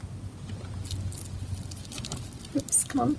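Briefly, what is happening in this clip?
Hands pressing and smoothing glued lace trim down onto a paper pocket: faint rustling and soft taps.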